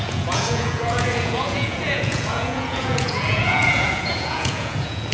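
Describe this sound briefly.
Several basketballs bouncing at an irregular pace on a hardwood gym floor, mixed with children's shouts and chatter, all ringing in a large gymnasium.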